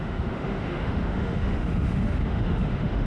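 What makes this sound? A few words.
ocean surf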